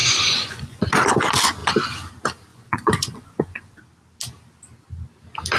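Irregular clicks, taps and rustling close to the microphone, like a recording device being handled and adjusted.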